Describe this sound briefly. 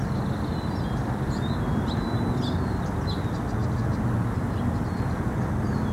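Garden ambience: small birds chirping in short, scattered calls over steady low background noise.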